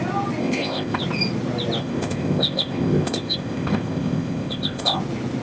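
Young chicks peeping faintly, short high chirps mostly in quick pairs, every second or so, over a low steady hum.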